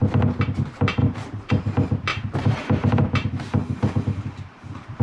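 Irregular knocks and taps of hands pressing a paper towel holder's mounting plate, backed with double-sided tape, up against the underside of a wooden kitchen cabinet. The knocks come several a second and die down near the end.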